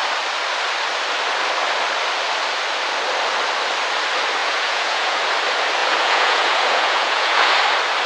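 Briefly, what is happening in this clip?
Small waves lapping and washing onto a sandy beach, mixed with wind rustling through palm fronds.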